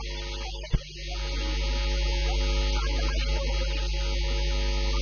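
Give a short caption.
Steady electrical mains hum with a buzz of evenly spaced overtones.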